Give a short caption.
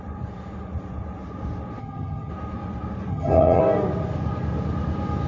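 Diesel-hauled CSX intermodal freight train approaching and passing.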